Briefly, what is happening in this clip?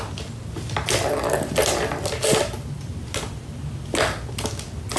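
A kitten batting at a plastic tiered ball-track cat toy: irregular bursts of plastic rattling and clattering.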